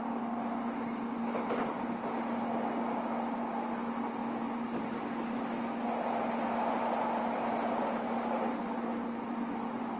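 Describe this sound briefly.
JR East E233 series electric train running, heard from inside the carriage: a steady rumble of wheels on rail under a constant hum.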